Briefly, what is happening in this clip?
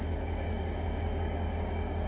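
Danish-built MZ class diesel-electric locomotive with an EMD 645 two-stroke diesel engine, standing and running steadily with a deep, even drone and a steady whine above it.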